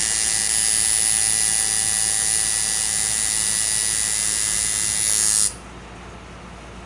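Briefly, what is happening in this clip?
Electric tattoo machine buzzing in repeated short bursts as it is switched on and off.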